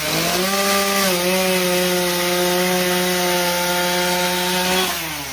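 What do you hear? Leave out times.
Gas chainsaw cutting into a wooden carving block. Its engine pitch dips and rises several times as the chain bites.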